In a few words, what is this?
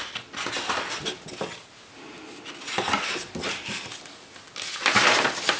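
paper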